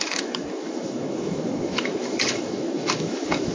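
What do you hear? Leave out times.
Antlers of two fighting deer bucks clicking and clacking as they push with their antlers locked: about a dozen sharp, irregular knocks over a steady background hiss.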